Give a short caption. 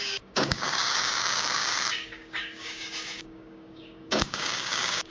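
MIG welding on steel tubing: stretches of steady crackling arc.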